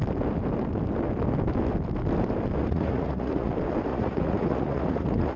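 Wind buffeting the microphone of a GoPro Session action camera during paraglider flight: a loud, steady, low rush of airflow noise that cuts off abruptly near the end.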